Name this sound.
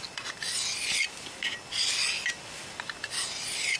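knife sharpening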